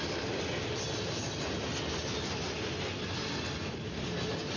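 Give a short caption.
Norfolk Southern freight train of gondola cars rolling past close by: a loud, steady rumble of steel wheels on rail.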